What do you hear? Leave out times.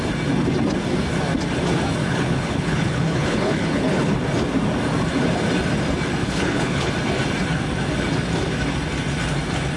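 A train running slowly along the track with a steady low rumble.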